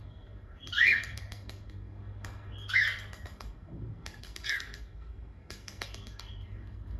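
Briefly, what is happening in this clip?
Cockatiels calling.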